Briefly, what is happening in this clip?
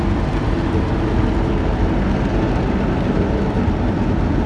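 Steady low rumble of a ship's diesel engine running.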